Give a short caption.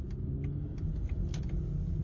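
Aston Martin engine and road noise heard inside the cabin as the car picks up speed.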